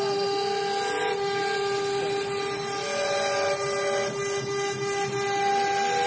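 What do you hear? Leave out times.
CNC router spindle whining at one steady high pitch while its bit cuts square pockets into a board, over a steady hiss of cutting. A few brief higher tones come and go as the head moves.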